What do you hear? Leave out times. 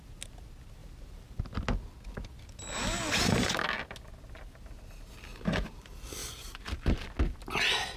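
Cordless drill with a screwdriver bit driving a self-tapping screw into a plastic resin shed floor panel.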